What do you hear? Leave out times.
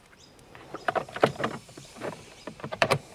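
Plastic lower steering-column shroud of a Toyota 79 series being unclipped and handled.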